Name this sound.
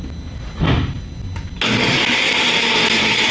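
blender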